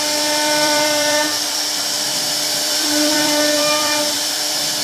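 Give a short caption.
CNC router spindle running with its bit carving into a wooden door panel: a steady high whine.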